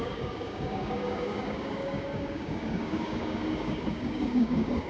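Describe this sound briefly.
ScotRail Class 385 electric multiple unit pulling away past at close range.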